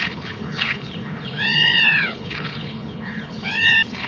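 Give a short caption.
Kitten meowing.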